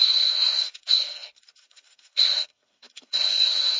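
Cordless drill-driver running in short bursts with a high motor whine, turning a metal lathe chuck's scroll through its key socket to open and close the jaws and clear packed chips. Four bursts, the last and longest starting past the middle.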